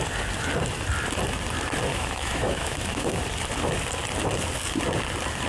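Skewered chicken sizzling over hot charcoal, with scattered crackles and pops as oil and juices drip onto the coals.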